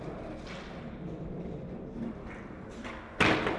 Köln, Deutz - skaters
skaters practising alongside building, creating interesting revererations between the concrete ceiling and ground
(Olympus LS5, Primo EM172 binaural)
Cologne, Germany, 17 May 2012, 17:10